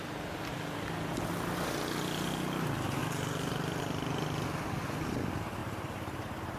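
An engine running with a steady drone, swelling to its loudest around two to three seconds in and then easing off.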